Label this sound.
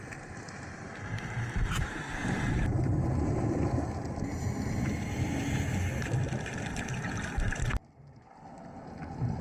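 scuba bubbles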